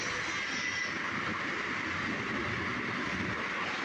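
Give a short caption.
Automatic log sawing line running, its chain conveyors and circular saws making a steady, loud machine noise.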